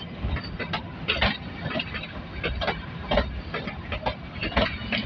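Narrow-gauge Kalka–Shimla Railway passenger coaches rolling past, their wheels clacking and knocking over the rail joints in an uneven run of sharp clicks, two or three a second, over a low rumble.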